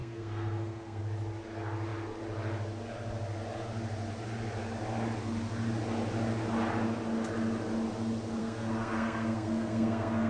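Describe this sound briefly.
Diamond DA42 twin-engine propeller aircraft at takeoff power, rolling down the runway and climbing away.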